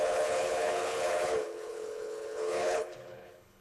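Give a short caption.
Steam locomotive #25's whistle, pulled from the cab by its cord.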